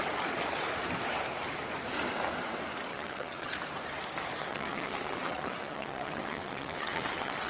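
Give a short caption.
Small waves washing on the shore: a steady rushing wash that swells and eases.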